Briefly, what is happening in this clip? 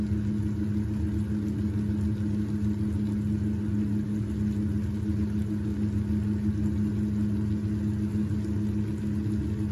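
Steady low mechanical hum of restaurant kitchen machinery, holding one constant pitch without change.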